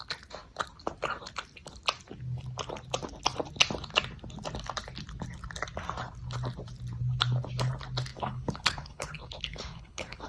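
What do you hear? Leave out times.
A small dog eating soft, mushy food from a ceramic bowl: quiet, continuous chewing and smacking with many quick, irregular clicks.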